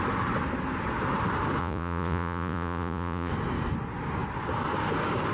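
Steady road traffic noise: a continuous wash of car tyres and engines with a low rumble beneath.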